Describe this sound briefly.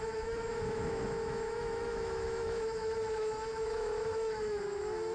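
FPV quadcopter's electric motors and propellers whining loudly, heard from on board.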